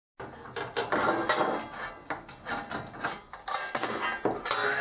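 Sheet-metal shield cover over a laser printer's main board being worked free and lifted off: a busy run of irregular metal clanks, knocks and rattles, with a brief ringing near the end. It starts abruptly about two-thirds of half a second in.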